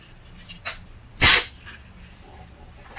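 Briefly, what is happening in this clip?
Antler billet striking the edge of a Wyoming tiger (oil) chert biface held in a leather pad.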